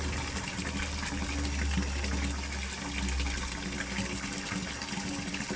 caprauna, piazza sant antonio, village water fountain
soundmap international: social ambiences/ listen to the people in & outdoor topographic field recordings